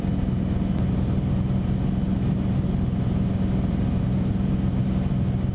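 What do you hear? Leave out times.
Beechcraft Bonanza's six-cylinder piston engine and propeller droning steadily, heard inside the cockpit as a constant low hum with no change in pitch.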